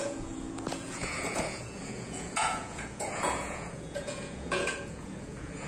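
A steel ladle clinking and scraping against a clay cooking pot and steel serving bowls while curry is served, with one sharp clink about half a second in and a few softer knocks after.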